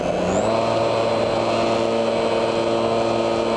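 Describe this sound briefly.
HobbyZone Super Cub RC plane's electric motor and propeller whining steadily, heard from a camera on the plane, with air rushing past.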